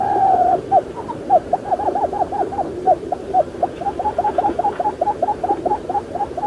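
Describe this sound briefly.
Garden quail (buttonquail) calling as a lure for trapping.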